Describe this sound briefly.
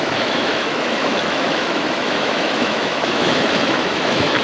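Shallow, rocky creek running steadily: an even rush of flowing water.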